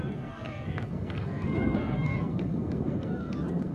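Overlapping shouts and calls from many voices at a youth baseball game, too jumbled to make out as words, with one long, high, held call about one and a half seconds in.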